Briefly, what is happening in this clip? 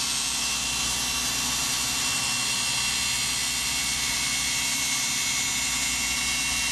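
Electric power tool cutting wood.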